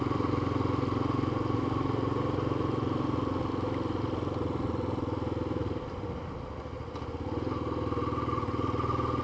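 Yamaha FZ25 motorcycle's single-cylinder engine running steadily under way, heard from on the bike. It eases off about six seconds in, then picks up again.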